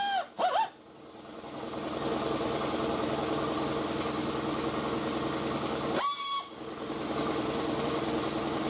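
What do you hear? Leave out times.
Pneumatic 1/4-inch stubby air ratchet running in long bursts.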